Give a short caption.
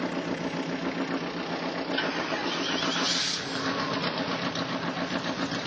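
A motor vehicle engine running steadily at low speed close by, with an even, regular pulse.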